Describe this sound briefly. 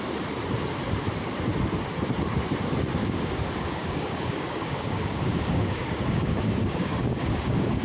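A rain-swollen mountain river in spate: fast, heavy water making a loud, steady roar that swells and eases a little at times.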